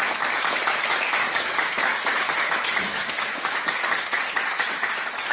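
Audience applauding: many hands clapping together, dense and even, slowly easing off toward the end.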